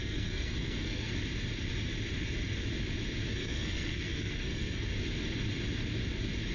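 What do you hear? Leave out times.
SYM GTS 250 scooter's single-cylinder engine droning under steady wind rush on the camera microphone while cruising at road speed. The noise holds steady throughout.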